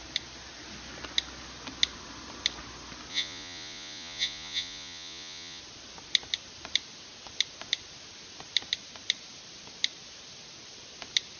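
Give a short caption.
iPad on-screen keyboard key-click sounds as a password is typed: about thirty short, crisp clicks at an uneven typing pace, sometimes in quick runs of two or three.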